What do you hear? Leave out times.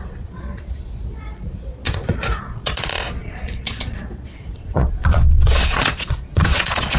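Small plastic Lego pieces clicking and tapping on a table as they are picked up and pressed onto the build, in separate irregular clicks.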